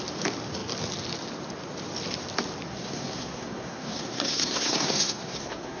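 Iron chain clinking in light scattered clicks, with a louder rattle for about a second near the middle as the tethered elephant's leg chain shifts.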